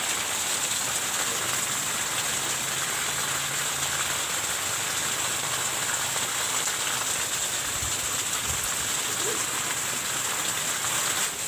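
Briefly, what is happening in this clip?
Water jetting from a garden hose and spattering onto soil and leaf litter: a steady, rain-like hiss and patter.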